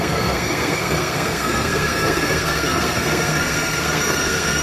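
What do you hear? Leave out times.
Food processor motor running with its S-blade chopping raw carrot chunks.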